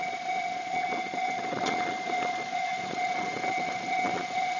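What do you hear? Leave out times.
Japanese level-crossing warning bell ringing in a steady repeating rhythm.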